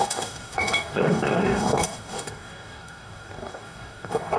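A metal fork clinking against ceramic dishes, with soft handling sounds as a seitan cutlet is dipped in egg wash. A few light clinks come about a second in and again near the end, with a quiet spell between.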